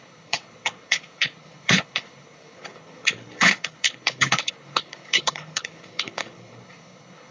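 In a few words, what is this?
keyboard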